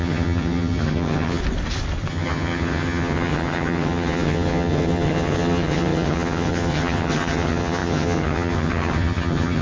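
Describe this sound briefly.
Mountain bike riding down a dirt singletrack.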